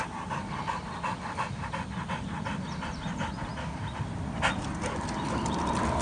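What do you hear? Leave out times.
A Rottweiler panting rapidly, worn out from running.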